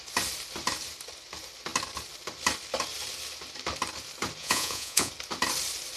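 Chopped onions, garlic and tomato paste sizzling in oil in an aluminium pot as a wooden spoon stirs them, scraping and knocking on the pot about twice a second. The tomato paste is being fried so that its flavour cooks.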